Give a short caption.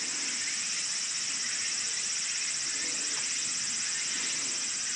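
Steady, high-pitched chorus of insects droning outdoors.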